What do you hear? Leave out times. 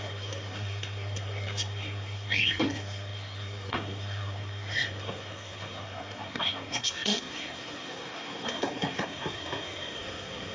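Scattered knocks and rattles from handling a wire cage and plastic water drinkers.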